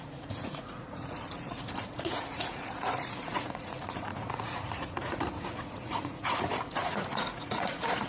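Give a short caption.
A cardboard product box being opened by hand, its lid lifted off and the paper wrapping and card insert handled: scattered rustling, crinkling and light knocks.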